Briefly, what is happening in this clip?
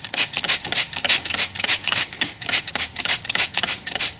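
Hand-held trigger spray bottle pumped in quick succession, each pull a short hiss of mist, as soapy water is sprayed onto model-railway track ballast to soak it before the track is lifted.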